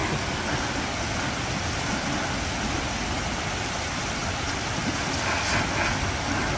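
Garden hose spraying a fine jet of water across grass: a steady hiss with a low rumble underneath.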